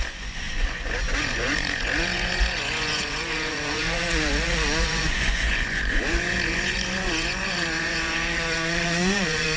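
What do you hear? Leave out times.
Dirt bike engine revving up and down as it is ridden hard over a motocross track, with wind rushing over the mounted camera's microphone.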